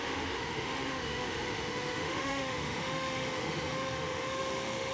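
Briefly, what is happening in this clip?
John Deere tractor's diesel engine running steadily under load while pulling a disc harrow through dry soil, gradually growing louder.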